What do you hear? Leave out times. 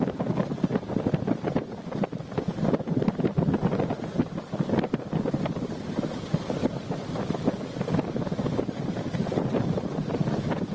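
Wind buffeting the microphone over a steady rush of water and spray from a small outboard-powered centre-console boat running at speed.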